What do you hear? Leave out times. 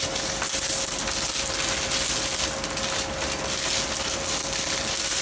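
Cardboard product box being handled.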